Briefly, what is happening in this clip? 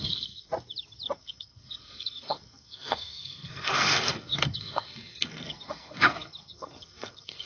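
A brood of chicks peeping in many short, high cheeps while a hen clucks among them.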